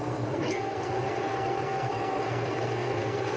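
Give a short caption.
Metal lathe running: a steady mechanical hum from its motor and gearbox, whose tones shift in pitch several times.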